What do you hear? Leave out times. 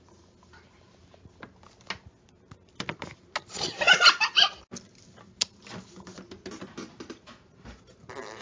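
Plastic squeeze bottle of acrylic craft paint being handled and squeezed onto a plastic palette: scattered clicks and taps.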